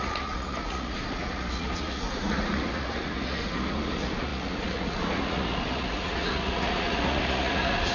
Taipei main Station, Taipei City - In the MRT station